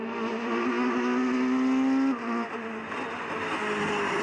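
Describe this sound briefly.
Rally cars driven hard one after another on a tarmac stage.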